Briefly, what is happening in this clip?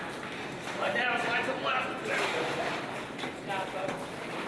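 Indistinct voices of several people calling out to one another over steady background noise.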